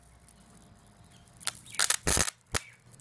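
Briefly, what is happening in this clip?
Sharp, irregular cracks and pops of very high current arcing where a steel strip touches the output bar of a homemade high-current transformer (an arc-welder transformer rewound with railway cable), over a low steady hum.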